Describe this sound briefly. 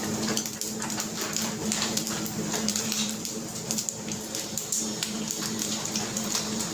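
Wooden spatula scraping and knocking against a non-stick kadhai as rice is stirred and fried, with many irregular clicks, over a steady frying hiss and a low steady hum.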